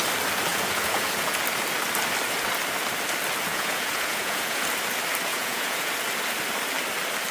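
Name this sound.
rain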